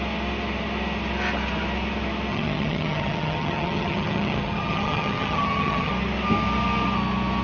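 A steady engine hum, with one brief knock about two-thirds of the way through.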